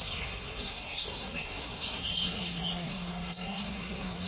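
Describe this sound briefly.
Background birdsong.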